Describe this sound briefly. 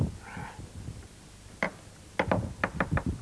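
Small hammer tapping brass tacks through a soaked goatskin into the wooden frame of a bodhrán, fixing the stretched skin to the rim.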